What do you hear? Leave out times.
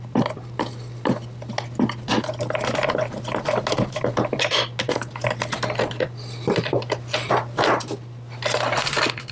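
Hand work on metal engine parts: irregular clicks, knocks and stretches of scraping as pieces and hand tools are handled.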